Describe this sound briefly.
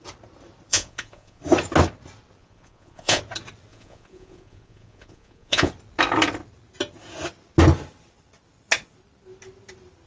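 Irregular clicks and knocks of a screwdriver and plastic housing being handled while the screws of a large angle grinder's switch cover are undone and the cover is taken off.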